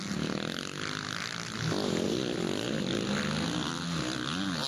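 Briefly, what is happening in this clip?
Several motocross bikes racing past, their engines revving hard with pitch rising and falling as riders open and close the throttle and shift over a jump.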